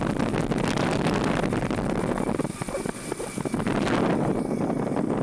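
Wind buffeting the microphone of a moving vehicle, over the steady noise of the vehicle's engine and tyres on the road. The rush eases briefly about two to three seconds in.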